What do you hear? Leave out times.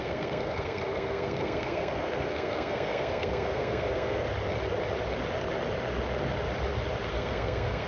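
Onewheel XR electric board rolling over asphalt: a steady hum from its hub motor and tyre.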